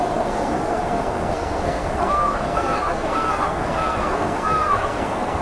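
A crow cawing five times in an even series of short, arched calls, starting about one and a half seconds in. Under it runs the steady rumble of the passing electric train.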